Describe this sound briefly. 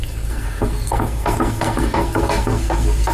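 Silicone whisk stirring a thick cornflour, sugar and ghee halwa paste in a nonstick pan: faint, repeated soft strokes of the whisk through the sticky mixture and against the pan.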